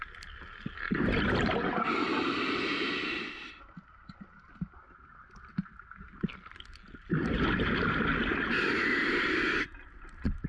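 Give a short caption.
A diver breathing underwater through a scuba regulator.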